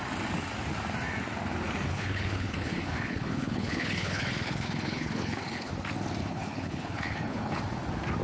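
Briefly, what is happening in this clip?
Street traffic.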